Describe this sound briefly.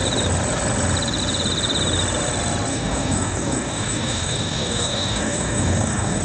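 Insects chirping.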